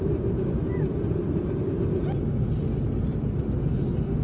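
Steady drone of a jet airliner's cabin, engine and air-system noise with a low hum that holds even throughout.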